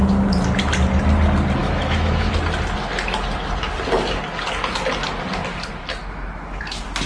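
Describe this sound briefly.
Red-hot 1060 steel axe head quenched in a bucket of oil.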